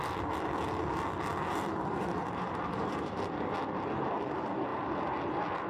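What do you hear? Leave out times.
A USAF F-35A Lightning II's Pratt & Whitney F135 afterburning turbofan in a flying display: loud, steady jet noise with a crackle running through it.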